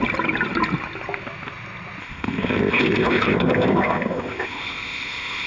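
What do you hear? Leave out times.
Scuba diver breathing through a regulator underwater.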